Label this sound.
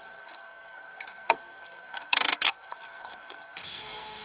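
cordless drill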